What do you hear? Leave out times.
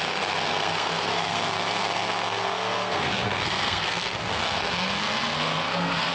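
Demolition derby cars' engines running hard together, several engines revving up and down in pitch over each other as the cars ram and manoeuvre.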